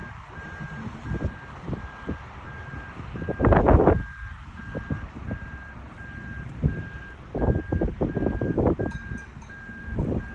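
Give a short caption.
A vehicle's reversing alarm beeping steadily at an even pace over irregular low buffeting on the microphone.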